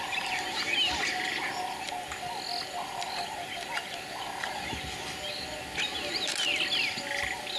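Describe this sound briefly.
Wild bush birds chirping and calling over a fast, steady pulsing sound in the background.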